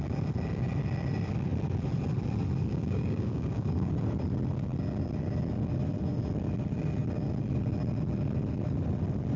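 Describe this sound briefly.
Helicopter cabin noise in flight: the engine and rotor make a loud, steady, deep rumble, with a faint steady high whine over it.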